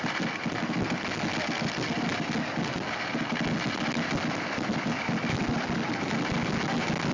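Fireworks display going off in a dense, continuous barrage of rapid bangs and crackling, loud throughout.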